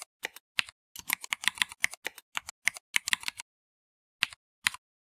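Typing on a computer keyboard: a run of quick, uneven keystrokes for about four seconds, then two single key presses a moment later.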